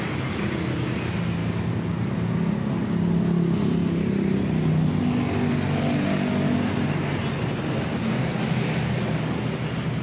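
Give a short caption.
Street traffic.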